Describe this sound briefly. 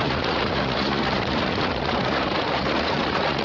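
Loud, steady roar of a helicopter hovering overhead, its rotor downwash buffeting the microphone with heavy wind noise, while a person rides a jungle penetrator on the hoist cable.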